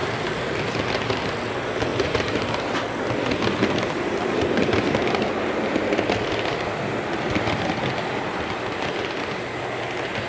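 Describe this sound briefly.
A train running along the track, its wheels clicking rapidly over the rail joints.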